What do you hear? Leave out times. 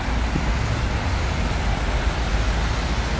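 Steady city street ambience.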